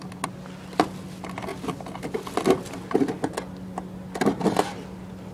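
Handling noise: irregular light clicks and taps, a few each second, over a faint steady hum.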